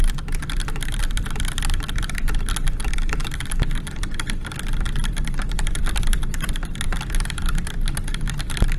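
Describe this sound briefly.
Continuous fast typing on a KBD8X MKII mechanical keyboard in a full polycarbonate case, with brass plate, Gateron Yellow linear switches and GMK keycaps: a dense, unbroken run of keystroke clacks. The polycarbonate case gives a lower-pitched, hollow sound.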